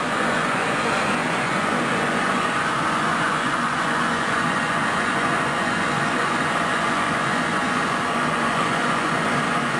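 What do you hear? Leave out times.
Handheld gas soldering torch burning with a steady, a little loud hiss as its flame heats a copper pipe and fitting for sweat soldering.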